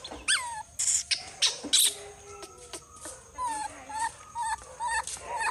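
Baby monkey giving faint, short squeaky calls: one falling squeal near the start, then a quick string of brief wavering squeaks in the second half. A few sharp clicks come in between, about a second or two in.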